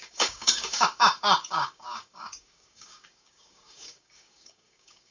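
A woman laughing in a quick run of "ha-ha-ha" bursts that lasts about two seconds and falls in pitch, then faint clicks of a spoon and chopsticks and chewing as she eats.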